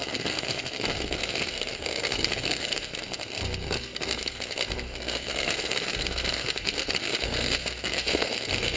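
A lit firework giving off a steady, dense crackle and hiss of sparks, with intermittent low rumbles underneath.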